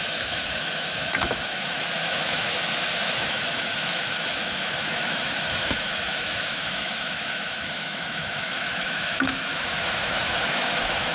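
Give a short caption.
Steady hiss from a small pot cooking on a camp stove.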